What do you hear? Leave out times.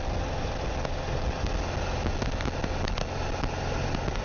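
Porsche 914's 2.0-litre air-cooled flat-four running steadily at a cruise, heard from behind the cabin, with wind noise from the open top and crackling static on the microphone.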